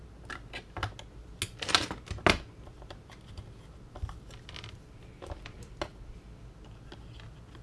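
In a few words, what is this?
handling clicks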